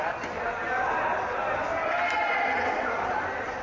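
Indistinct chatter of several voices echoing in a large indoor sports hall, growing louder about two seconds in, where one brief sharp click stands out.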